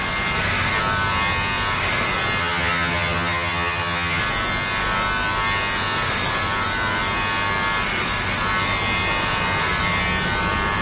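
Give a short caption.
A small electric motor buzzing steadily.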